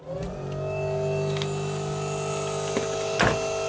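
Electric motor of an Atlas crane's hydraulic unit switched on, starting just after the start and then running with a steady whine. A single sharp knock comes about three and a half seconds in.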